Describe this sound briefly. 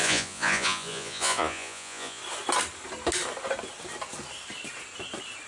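Irregular metal clinks and knocks of tools and parts on a rusty small portable generator being dismantled by hand.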